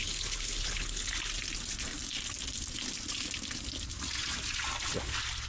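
Running water trickling and splashing steadily, with many small splashes through it.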